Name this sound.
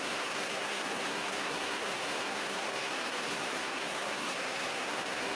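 water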